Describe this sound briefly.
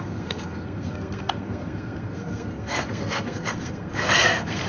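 A homemade wooden marking gauge's pointed cutter scraping through a thin sheet of wood veneer in repeated strokes, scoring and slicing off a narrow strip.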